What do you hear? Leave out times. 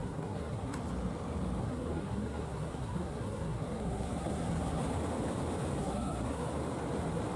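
Steady rush of surf and wind at a river mouth, with the low drone of fishing boats' engines underneath.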